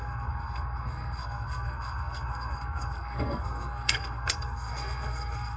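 Light handling noise of a steel bolt being worked through a 3D-printed plastic press arm and pivot, with two small clicks about four seconds in, over a steady background hum and hiss.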